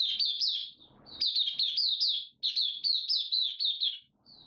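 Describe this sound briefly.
A caged white-eye singing.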